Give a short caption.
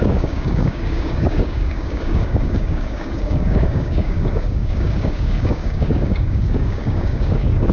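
Riding wind buffeting the camera microphone over the rumble and rattle of bike tyres rolling on a dirt forest trail.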